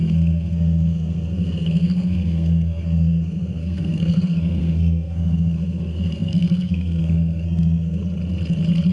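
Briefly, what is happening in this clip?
Shacklock (Fisher & Paykel) Gentle Annie washing machine running, heard from inside the tub.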